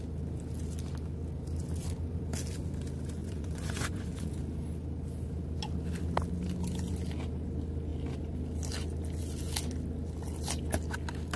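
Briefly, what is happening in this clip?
Close-up mouth sounds of salad being bitten and chewed, with irregular crunches and occasional plastic fork scrapes, over a steady low hum.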